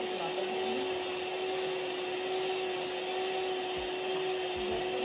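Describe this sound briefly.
Electric hand mixer running steadily, its beaters whisking thick mayonnaise in a plastic tub: an even motor whine holding one pitch.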